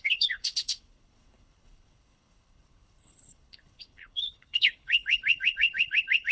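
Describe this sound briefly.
Songbird singing.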